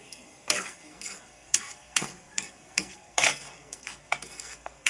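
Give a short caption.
A metal spatula scraping and clinking against the pan as saucy chicken pieces are stirred, over a low sizzle from the simmering sauce.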